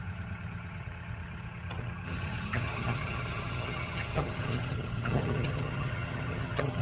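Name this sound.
backhoe engine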